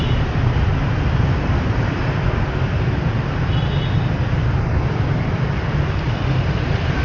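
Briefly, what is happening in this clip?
Steady low rumble of city street traffic.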